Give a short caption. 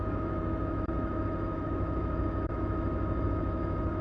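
Helicopter running steadily: a low rumble with a steady whine on top.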